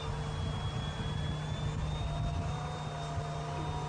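Foam board RC model airplane's motor and propeller running steadily in flight, a thin whine that shifts slightly in pitch about halfway through, over a low rumble.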